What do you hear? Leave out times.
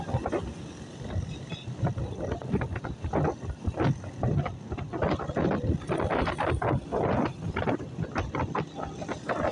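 A small motorcycle's engine running as the bike rides along a street, with wind buffeting the microphone and passing traffic.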